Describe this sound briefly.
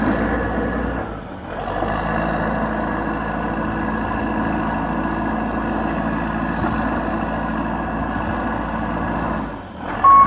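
Crawler dozer with a rear swing grapple reversing.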